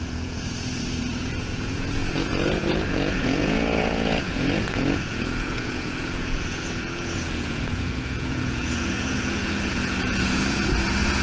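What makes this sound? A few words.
ATV engine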